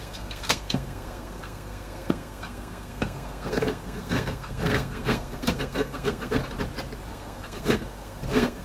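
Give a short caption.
Courgette halves being handled and set down on a plastic cutting board.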